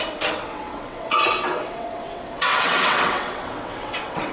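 Stainless steel cover plate of a grill box being handled and lifted: a sharp metal clink about a second in, a longer scraping clatter of metal on metal near the middle, and lighter taps and clicks.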